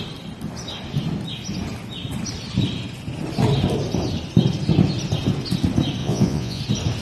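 An American Quarter Horse mare's hooves beating dull and soft on deep sand footing as she canters, growing louder about halfway through.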